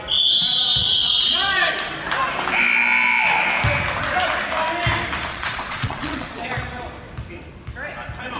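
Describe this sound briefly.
A basketball bouncing on a hardwood gym floor during play, with many players and spectators calling out and talking in the hall.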